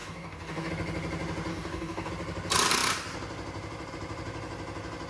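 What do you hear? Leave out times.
Steady motor hum, like an engine running.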